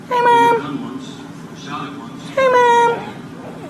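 A high-pitched voice giving two drawn-out, level-pitched calls, each about half a second long and about two seconds apart.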